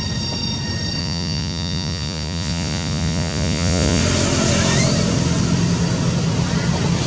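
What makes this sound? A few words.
engine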